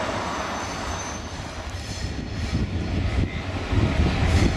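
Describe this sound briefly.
A train passing on the rails: a steady rumble of wheels with thin, high squealing tones.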